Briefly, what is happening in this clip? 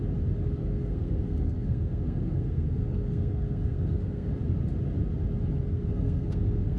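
Steady cabin noise inside an Airbus A320 in flight.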